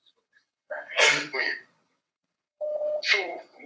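A person sneezing once, a single sharp burst about a second in.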